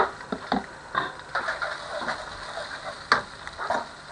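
Egg frying in oil in a nonstick pan, with a wooden spatula knocking and scraping on the pan as it breaks up the egg. There are a few sharp knocks, the loudest about three seconds in.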